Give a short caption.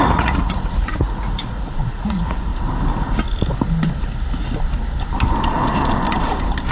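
Scuba divers' breathing heard underwater.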